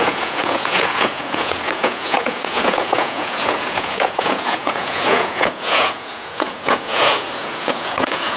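Hands kneading and pressing steamed-bun dough on a floured wooden board: irregular soft slaps and sharp taps as the dough is worked and torn into pieces.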